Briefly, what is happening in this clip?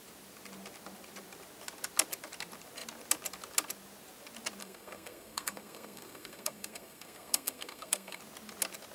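Typing on a computer keyboard: faint, irregular keystrokes coming in uneven runs.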